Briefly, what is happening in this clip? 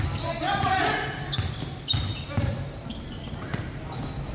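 Basketball dribbled on a hardwood gym court, bouncing several times at an uneven pace, the thuds echoing in the large hall.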